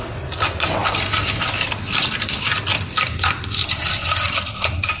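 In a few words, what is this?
spoon stirring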